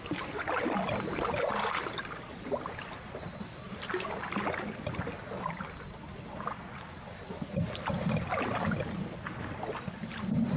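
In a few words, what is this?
canoe paddle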